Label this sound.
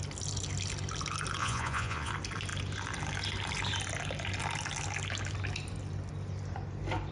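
pouring water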